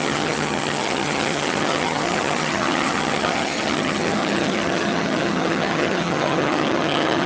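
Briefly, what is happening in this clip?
A pack of NASCAR Whelen Modified race cars running at speed. Their V8 engines overlap into one steady drone, with several engine notes drifting slightly against each other.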